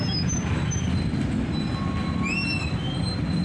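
Street traffic rumble, mostly motorcycles and motorcycle tricycles, steady and loud, with scattered short high squeaks and chirps over it.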